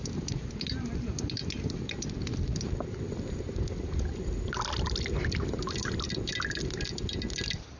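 Wet squelching and clicking as sesame oil is added to the food and worked in, over a low steady rumble; it cuts off sharply near the end.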